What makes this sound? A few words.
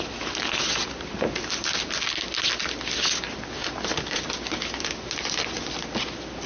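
plastic sleeve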